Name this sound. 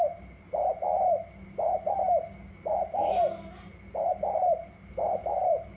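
dove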